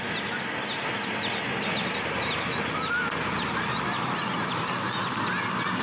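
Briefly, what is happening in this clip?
Many birds chirping in quick, overlapping short calls, with traffic noise growing gradually louder as a vehicle approaches.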